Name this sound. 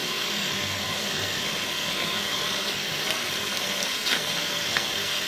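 sewer camera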